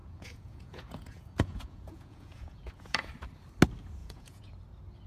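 Axes chopping into rounds of firewood: three sharp strikes, the loudest about three and a half seconds in.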